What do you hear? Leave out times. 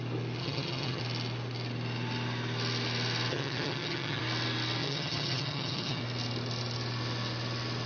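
Motor drive of a Chuck Hoberman expanding dome model running as the linkage slowly raises the dome.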